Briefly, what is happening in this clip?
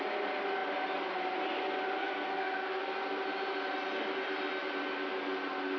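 Steady drone of a cargo ship's machinery, with several constant tones over a noisy hum, as its crane lowers a steel rail on a spreader beam.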